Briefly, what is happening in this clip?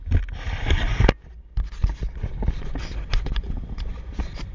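Airflow of a paraglider in flight buffeting the camera microphone: a loud, uneven low rumble with frequent knocks and scrapes.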